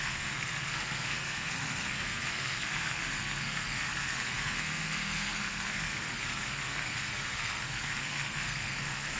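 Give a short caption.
Steady background hiss with a faint low hum.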